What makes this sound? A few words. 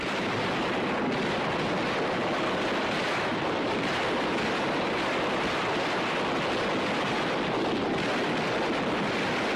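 noise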